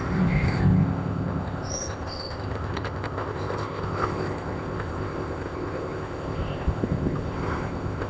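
Small motorcycle engine running steadily at riding speed, heard from the saddle with road and wind noise. The engine note rises briefly about half a second in.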